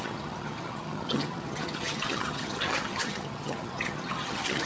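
Husky puppy splashing and pawing at the water in a shallow plastic kiddie pool: irregular splashes and drips over a steady water hiss.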